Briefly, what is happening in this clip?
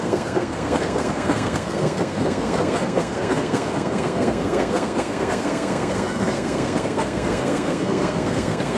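Freight train of covered hoppers and tank cars rolling steadily past.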